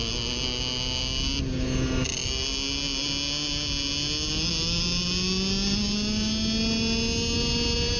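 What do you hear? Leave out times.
IAME X30 Super 175 cc two-stroke shifter kart engine at racing speed: its note climbs steadily under acceleration.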